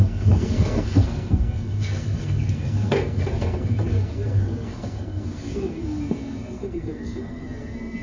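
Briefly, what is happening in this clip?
Berlin S-Bahn class 484 electric train heard from inside the passenger car as it brakes into a station.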